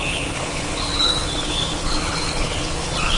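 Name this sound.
songbird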